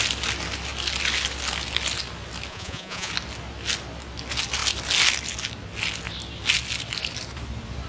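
Clear plastic packaging bag crinkling and crackling in irregular bursts as it is handled, dying down near the end.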